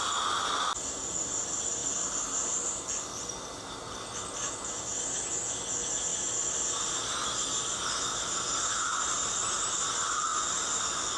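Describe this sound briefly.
Ultrasonic dental scaler running continuously against the teeth, a steady high-pitched whine with the hiss of its water spray and the dental suction.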